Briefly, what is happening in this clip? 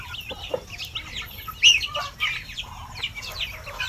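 A flock of chickens and chicks clucking and peeping as they forage, many short calls overlapping, with a few louder calls here and there.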